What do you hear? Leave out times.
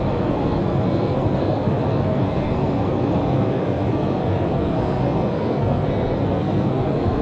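Steady low outdoor rumble.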